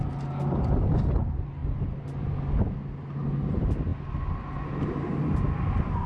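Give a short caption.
Motor vehicle traffic.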